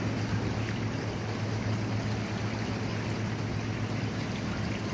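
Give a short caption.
A steady low engine hum under a continuous rushing noise.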